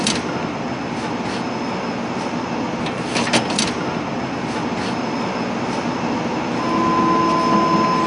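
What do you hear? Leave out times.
Steady workshop background noise with a few light clicks and knocks from cladding parts being handled on a large diesel engine that is stopped for dismantling.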